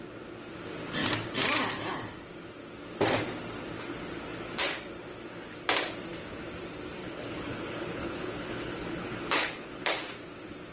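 Short bursts from a pneumatic ratchet and sharp metallic clacks as the valve body bolts on an automatic transmission are undone and handled: about seven separate sounds with gaps between them, over a steady low hum.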